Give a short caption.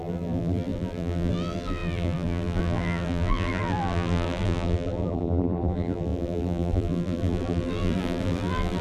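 Water pouring steadily from a mushroom-shaped fountain and splashing onto an inflatable pool dome close by, a continuous rushing splash. Children shout and squeal over it throughout.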